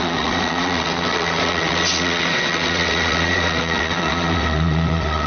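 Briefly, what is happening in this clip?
ScotRail Class 158 diesel multiple unit pulling away from the platform: its underfloor diesel engines rev up with a deep pulsing rumble and a rising whine, getting louder as it accelerates.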